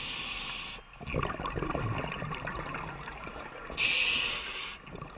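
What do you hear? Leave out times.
Underwater sound of scuba diving: a steady muffled rush of water and rising bubbles, broken by five short hisses of breath through a scuba regulator.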